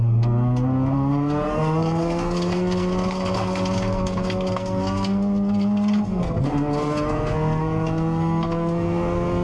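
Subaru WRX rally car's turbocharged flat-four engine heard from inside the cabin under hard acceleration, its pitch climbing slowly through a gear, dropping at a quick upshift about six and a half seconds in, then climbing again. Loose gravel ticks against the underside of the car throughout.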